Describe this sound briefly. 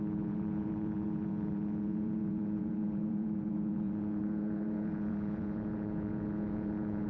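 Light aircraft's engine and propeller running steadily in flight, heard from on board.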